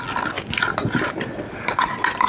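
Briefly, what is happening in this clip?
Close-up eating sounds of ice cream: wet licking, lip smacking and biting.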